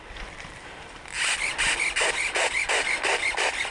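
Footsteps crunching through dry leaf litter and twigs, about three steps a second with a rasping scrape on each, starting about one and a half seconds in.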